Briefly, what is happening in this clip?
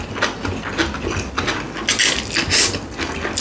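People eating spicy bibimmyeon noodles.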